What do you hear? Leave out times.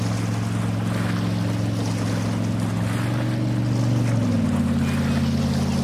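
Motorboat engine running steadily at speed, with rushing wind and water noise.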